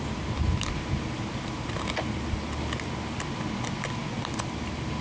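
Cottontail rabbit biting and chewing a crunchy seed-and-nut bar held in a hand: irregular sharp crunching clicks over a low steady rumble.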